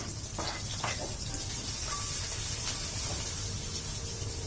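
Spice paste frying in hot oil in a wok, a steady high sizzle that eases slowly, with a few light knocks of the spatula against the wok near the start.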